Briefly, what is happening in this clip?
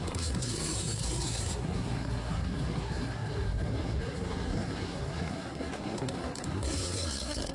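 Spinning reel being cranked to wind in line, its gears turning, over a steady low rumble.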